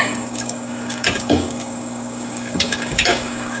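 A few faint clicks and taps as multimeter probes and stripped wire ends are handled, over a steady low electrical hum.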